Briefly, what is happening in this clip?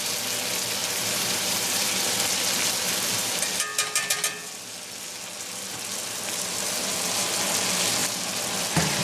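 Ribeye steak sizzling in butter in a cast-iron skillet with onions and garlic.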